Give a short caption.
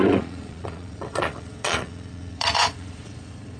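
Small scrap-metal parts handled on a workbench.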